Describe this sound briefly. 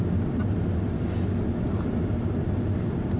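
Steady low drone of a following vehicle's engine and road noise, keeping pace at low speed behind cyclists.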